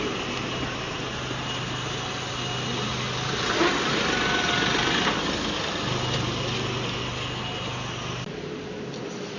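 Street ambience with a motor vehicle engine running nearby: a steady low hum under a haze of traffic noise. About eight and a half seconds in it cuts to a quieter background.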